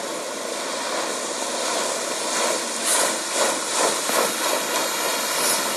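150 hp Johnson outboard on a deck boat running at speed, heard from a distance as a steady rushing hiss of engine and water. About halfway through come four or five short, louder rushes of noise.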